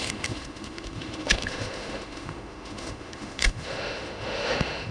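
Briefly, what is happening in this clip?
Hand pruning shears snipping grapevine canes.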